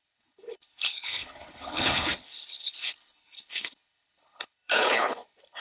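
Sago (tapioca pearls) poured and pushed by hand from a bowl into hot water in an aluminium uruli, heard as several short bursts of pattering and clinking. Near the end, a slotted metal ladle stirs in the pot.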